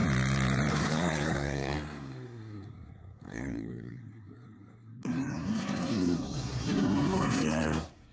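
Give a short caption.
Dirt bike engines revving hard, the pitch climbing and dropping with the throttle. It comes in several separate passes.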